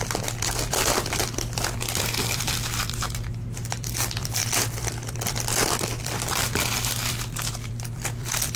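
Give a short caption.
Panini Prizm football card packs being torn open and their wrappers crinkled by hand, in irregular bursts, over a steady low hum.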